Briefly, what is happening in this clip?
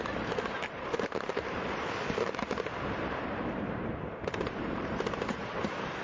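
A whole firework display going off at once.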